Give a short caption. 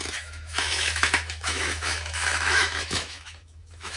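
Bassinet parts being handled during assembly: irregular rustling, crinkling and scraping that comes and goes in clusters, with a low steady hum underneath for most of it.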